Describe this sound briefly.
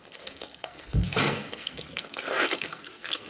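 Close-miked eating sounds: two people slurping and chewing instant noodles, with irregular clicks of a fork and chopsticks against plates.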